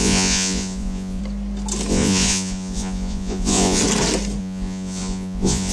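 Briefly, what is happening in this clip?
Shredded cabbage, carrot and sweet pepper being tossed and mixed by hand in a stainless steel pot.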